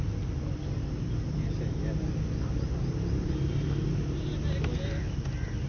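Outdoor ambience at cricket practice nets: a steady low rumble with faint distant voices, and a single sharp knock about five seconds in.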